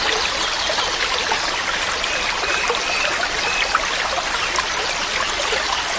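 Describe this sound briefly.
Shallow mountain stream rushing steadily over rocks and small rapids. A few sharp clicks stand out above the water.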